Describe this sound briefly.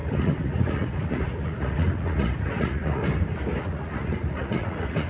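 Freight train of open steel wagons rolling past, with a steady rumble and a rapid, continuous clickety-clack of wheels over the track.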